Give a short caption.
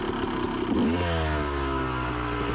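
Yamaha YZ250 two-stroke dirt bike engine revving hard.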